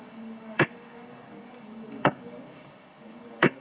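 Three sharp computer mouse clicks, about a second and a half apart, over a faint steady low hum.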